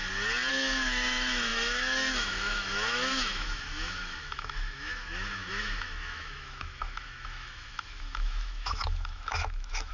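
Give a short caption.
Polaris Pro RMK two-stroke snowmobile engine revving hard under load on a steep powder climb.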